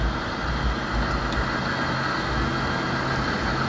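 Steady hum of the space station module's ventilation fans and equipment, an even whir with a low drone underneath.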